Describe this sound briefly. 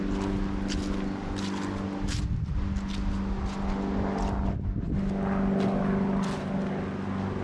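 Footsteps on a path at walking pace over the steady drone of an engine that slowly grows louder.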